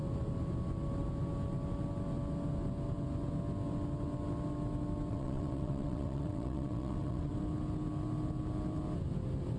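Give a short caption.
A BMW M135i's turbocharged straight-six at full throttle, pulling up through its high gears. The engine note climbs steadily and drops sharply at each upshift.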